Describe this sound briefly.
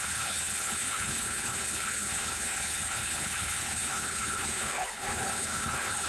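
Band sawmill running steadily with a high, even whine, its blade spinning free and not cutting.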